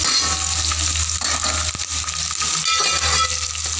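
Garlic, onions and freshly added chopped chillies sizzling in hot oil in a metal pot, stirred with a spatula that scrapes the pot now and then.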